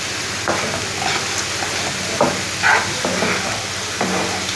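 Sliced onions frying gently in oil in a nonstick pan, a low steady sizzle, with a spatula stirring them and scraping the pan several times.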